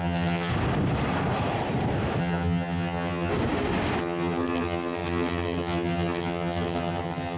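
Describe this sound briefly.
A Boeing 787 Dreamliner's GEnx turbofans running at low approach power as the airliner flies past on final approach with its gear down.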